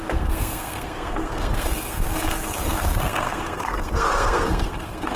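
Mountain bike riding over a dirt trail: tyres rolling on dirt with the bike's chain and frame rattling in scattered clicks, and wind on the helmet camera's microphone. A louder rough burst comes about four seconds in.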